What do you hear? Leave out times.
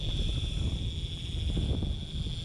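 Wind buffeting the microphone over rushing water as the sailboat runs. A trolling reel's clicker ticks a few times as line pays out.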